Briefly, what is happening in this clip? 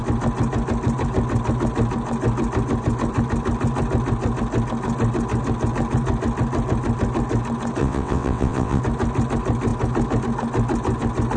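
A Bernina 790 embroidery machine stitching out an appliqué design. The needle runs in a steady, rapid rhythm as the hoop moves the fabric.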